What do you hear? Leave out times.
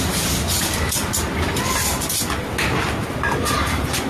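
Coconut shell pieces being handled over a bowl.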